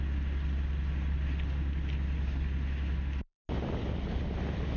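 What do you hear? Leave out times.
Wind buffeting the microphone over choppy sea water, with a steady low drone under it for most of the stretch.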